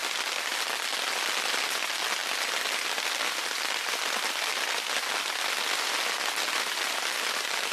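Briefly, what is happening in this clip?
Heavy rain falling steadily, a dense crackle of drops hitting a surface close to the microphone.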